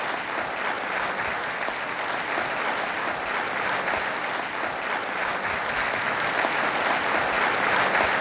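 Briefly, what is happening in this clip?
Audience applauding steadily.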